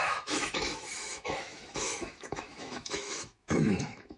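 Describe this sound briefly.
Close-miked eating sounds.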